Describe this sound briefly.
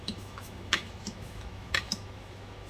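Oracle cards being dealt one at a time onto a tabletop: about a dozen soft, irregularly spaced clicks and taps as cards are drawn from the deck and set down, over a faint steady hum.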